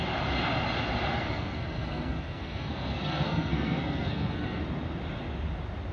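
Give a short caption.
Boeing 767 freighter's twin jet engines at takeoff power during its takeoff roll: a steady jet roar with a high whine on top, growing louder as the aircraft rolls past.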